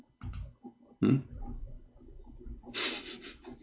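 A man's breathing and mouth sounds close to the microphone: a short low grunt about a second in and a hissing breath out near three seconds.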